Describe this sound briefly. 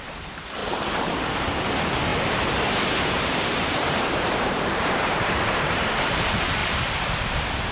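Surf breaking and washing up a sandy beach.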